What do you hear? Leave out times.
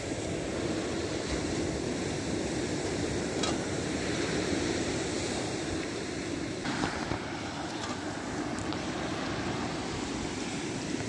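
Steady wash of ocean surf with wind buffeting the microphone, and a few brief knocks.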